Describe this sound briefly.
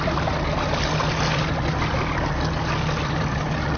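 Small boat's motor idling steadily, with water sloshing and trickling around the hull.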